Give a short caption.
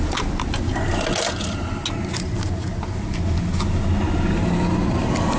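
Car keys jangling.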